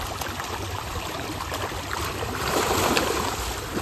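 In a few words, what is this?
fish splashing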